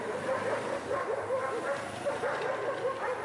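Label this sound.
dog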